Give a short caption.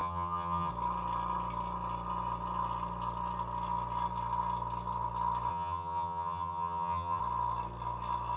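Elitech SVP-7 two-stage, 7 CFM rotary vane vacuum pump running steadily as it pulls a vacuum on a small chamber.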